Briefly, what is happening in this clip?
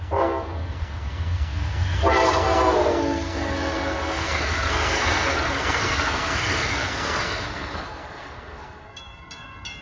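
Amtrak P42DC diesel locomotive horn sounding the grade-crossing signal of long, long, short, long as the train approaches.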